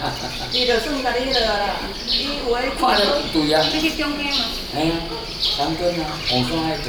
太麻里車站, Taimali Township, Taitung County - At the train station platform
At the train station platform, Train arrives at the station, Bird cry, Station Message Broadcast, Chicken roar, A group of seniors chatting
Taimali Township, 站前路2號, 30 March 2018, ~06:00